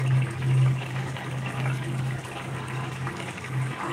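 Thick egg curry gravy simmering in a pan, with bubbles popping and a fine, crackly bubbling throughout. Underneath is a low hum that swells and fades unevenly.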